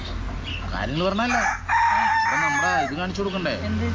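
A rooster crows once, a single harsh call of about a second, beginning about two seconds in, over people talking.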